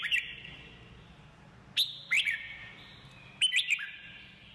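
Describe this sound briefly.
Red-whiskered bulbul singing.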